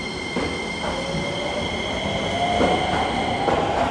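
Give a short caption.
Hokuso Railway 7500 series electric train pulling out of an underground station: the traction motor whine rises in pitch as it accelerates, over the rumble and clatter of the wheels.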